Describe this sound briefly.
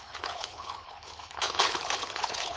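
Live mud crabs being handled in a plastic basket: hard shells and claws clicking and scraping against one another and the basket, with irregular rustling.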